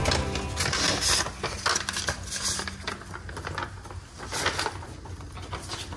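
Paper rustling and crinkling as a folded letter is handled and unfolded, in light, irregular crackles.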